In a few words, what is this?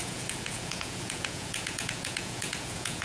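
remote control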